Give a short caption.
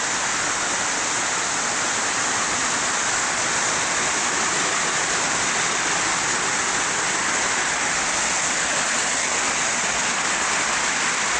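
Stream water rushing and splashing over rocks.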